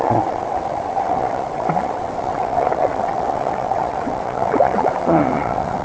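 River water running steadily over a stony bed, with small splashes and gurgles in the shallows as a small brown trout is drawn in and handled, the loudest splash about four and a half seconds in.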